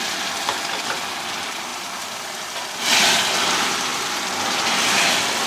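Caramelized sugar sizzling and foaming in a hot pan. About two and a half seconds in it bursts into a loud hissing boil as hot water is poured onto the caramel, and it swells again near the end.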